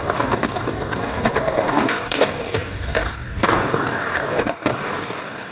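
Skateboard rolling, with a run of sharp clacks and knocks from the board, the loudest just before three and a half seconds in; the sound fades out at the end.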